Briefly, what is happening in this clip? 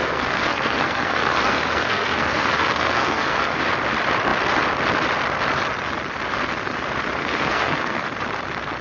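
Steady rushing of wind and road noise from a moving vehicle.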